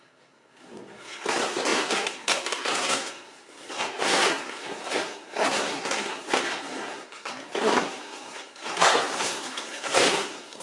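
Plastic stretch wrap and foam packing sheets crinkling and rustling in a series of irregular bursts as they are pulled off a packed machine.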